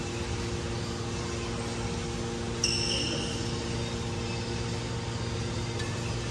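Steady low mechanical hum from the hall's fans and air conditioning, with a brief high squeak about three seconds in.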